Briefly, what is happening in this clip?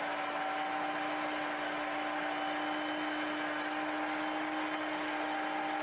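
2200-watt high-power blender motor running, grinding dry soybeans into flour.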